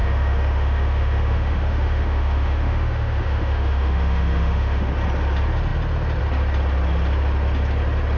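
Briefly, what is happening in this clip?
CAT C15 inline-six diesel of a 2006 Peterbilt 379 semi running steadily at low revs, a deep even drone.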